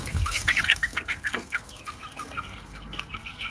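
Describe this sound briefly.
A flock of young shamo gamefowl chirping and clucking continuously, many short overlapping calls at once.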